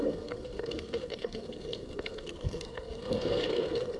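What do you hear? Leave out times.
Muffled underwater water noise heard through a submerged camera.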